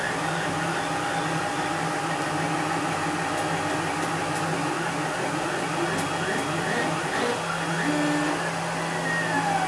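3D printer running, its stepper motors giving a busy stream of short whirring, chirping tones over a steady hum as the print head moves. Near the end one tone swoops down and back up in pitch.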